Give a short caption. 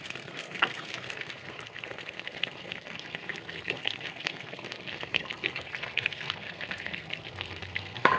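Chicken curry sizzling in a metal wok as a spatula stirs it, with scattered scrapes and taps of the spatula on the pan.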